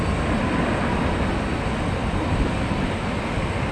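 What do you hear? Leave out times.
Airbus A330-300 jet passing.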